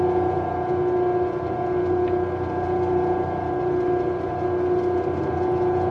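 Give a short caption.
Benchtop metal lathe running at steady speed, its motor and gear drive giving a steady whine that pulses slowly and evenly.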